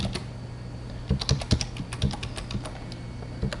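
Computer keyboard keys clicking in short, irregular runs, the busiest stretch about one and a half seconds in, over a faint steady low hum.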